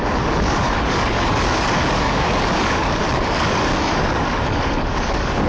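Loud, steady rumble of wind buffeting the microphone out on a boat on open water.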